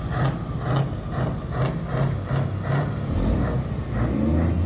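Heavy truck engine running with a pulsing rumble at about two pulses a second, then revving deeper and louder about three and a half seconds in.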